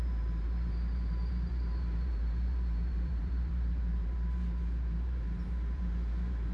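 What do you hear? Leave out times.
Subway train heard from inside the car, running with a steady low rumble and a thin steady whine as it slows alongside a station platform.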